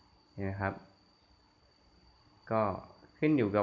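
A man's voice in short, drawn-out utterances about half a second in and again near the end, with a faint steady high-pitched whine underneath throughout.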